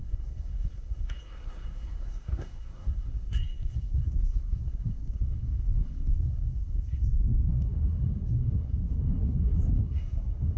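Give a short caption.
Wind buffeting an open-air microphone.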